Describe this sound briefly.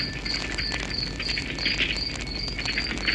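A wood fire crackling with scattered snaps and pops.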